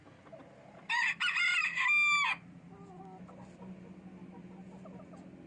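A rooster crows once, loudly, starting about a second in and lasting about a second and a half; the crow comes in a few quick parts and ends on a long held note.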